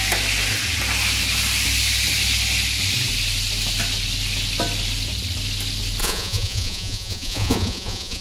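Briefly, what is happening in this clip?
Beef searing in hot lard in a stainless-steel braising pan, a steady sizzle, with a few sharp metal clicks as a slotted turner lifts the meat out.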